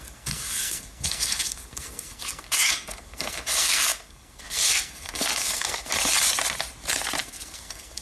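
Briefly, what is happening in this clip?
Thin paper french-fries bag being handled by hand.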